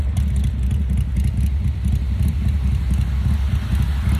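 Steady low vehicle-engine rumble, with wind buffeting the microphone.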